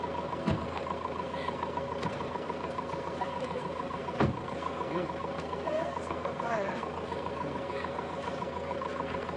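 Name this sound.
car engine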